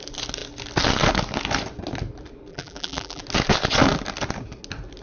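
Foil wrapper of a trading-card pack crinkling and tearing as it is ripped open by hand, in two louder bursts, about half a second in and again about three and a half seconds in.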